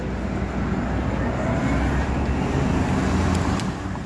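City street traffic, with a passing vehicle's low rumble that swells to a peak about three seconds in and eases off near the end.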